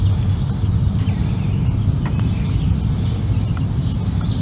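Outdoor ambience: a steady low rumble under a constant high insect drone, with a few faint bird chirps and small clicks of parts being handled.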